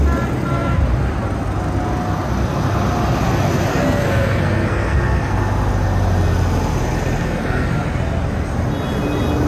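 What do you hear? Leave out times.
A procession of tractors driving past one after another, their diesel engines running. Horns toot several times, and later one sounds a short run of falling notes.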